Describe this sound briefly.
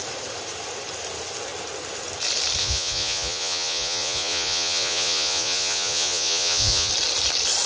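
Ground mutton-and-beef burger patty sizzling in hot oil in a frying pan.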